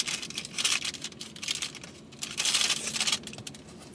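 A spoon stirring shaved ice in a plastic cup of halo-halo, heard as four or five scraping, crunching bursts with short pauses between them.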